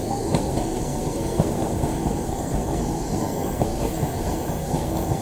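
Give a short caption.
JR KiHa 110 series diesel railcar running slowly as it comes through the points into a station: a steady, low engine and wheel noise.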